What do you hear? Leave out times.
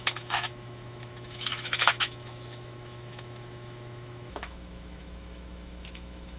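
Hands handling a small box and a metal pen in its tube holder.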